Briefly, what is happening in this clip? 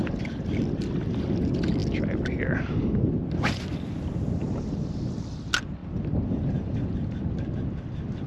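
Steady wind noise buffeting the microphone over choppy open water.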